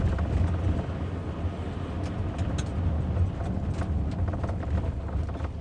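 Inside the cabin of a Land Rover Discovery Sport on the move: a steady low road rumble, with several sharp light knocks at uneven intervals. The knocks are the trim rattle from the passenger-side C pillar, a fault common on the Discovery Sport.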